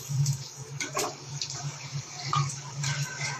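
A puri deep-frying in hot oil in a small kadai, the oil sizzling and crackling in scattered pops, with a few light clicks of metal tongs and a spatula against the pan. A steady low hum runs underneath.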